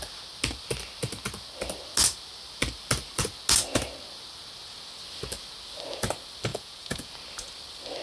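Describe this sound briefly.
Laptop keyboard keys clicking as a message is typed, in irregular runs of keystrokes broken by short pauses.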